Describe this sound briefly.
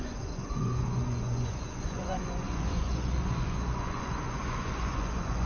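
Crickets chirring in a steady, unbroken high drone.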